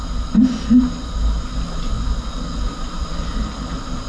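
Two short, low hums of a woman's voice about half a second and a second in, then a faint steady background hum.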